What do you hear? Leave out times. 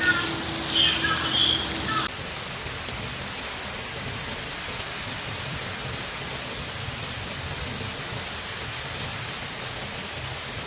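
Heavy rain pouring down in a dense, even hiss.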